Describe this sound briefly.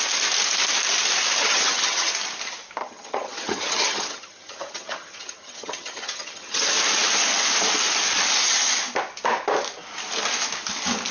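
Brown kraft packing paper rustling and crumpling as it is pulled out of a cardboard box, in two long stretches.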